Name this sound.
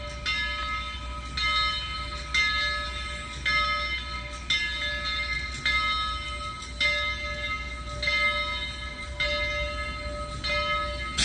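locomotive bell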